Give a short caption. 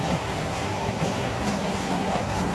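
A steady rumbling background noise, with a few faint clicks.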